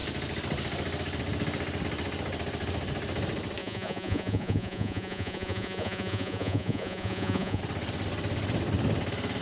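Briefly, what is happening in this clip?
Motorcycle riding over a muddy, potholed dirt road: the engine runs steadily under rough, irregular jolting and rattling from the bumps.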